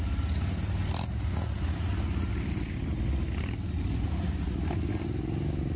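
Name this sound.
motorcycle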